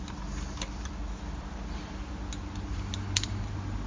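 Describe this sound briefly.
Light metallic clinks of steel bolts and a socket being handled as the bolts go back into a scooter gearbox cover.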